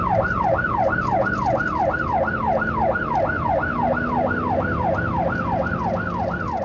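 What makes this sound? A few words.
siren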